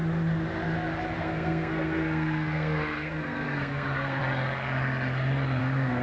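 Dodge Ram pickup's Cummins turbo-diesel running flat out while dragging a weight-transfer pulling sled. Its engine speed drops about halfway through as the sled's load builds and stays lower after that.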